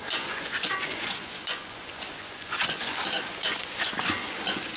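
Hand-turned bearing press winding down on a DT Swiss hub, pressing the drive-side cartridge bearing into its seat: scattered light clicks and ticks at irregular spacing.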